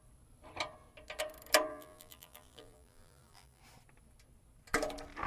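3/8-inch drive ratchet clicking as it is worked back and forth on an O2 sensor socket to break a seized oxygen sensor loose, with a sharp metallic clank a little under two seconds in and a louder knock about five seconds in.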